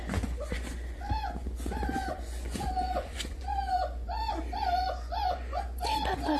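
Neapolitan Mastiff–American Bulldog cross puppy whining in a string of short, high cries, about a dozen, coming quicker toward the end.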